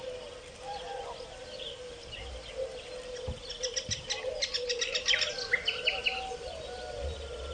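Birds chirping, with a burst of quick high trills in the middle, over a faint steady drone.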